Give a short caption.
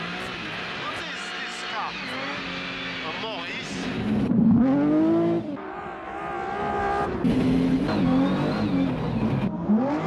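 Race car engine heard from inside the roll-caged cockpit, revving up and falling back over and over as the car is driven hard on snow.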